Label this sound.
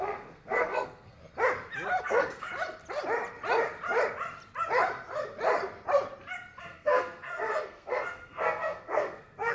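dog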